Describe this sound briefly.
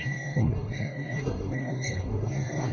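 A car's reverse-gear warning beeper sounding a steady, evenly repeating beep over the low hum of the running engine. It signals that the automatic's selector is in R while the car reverses.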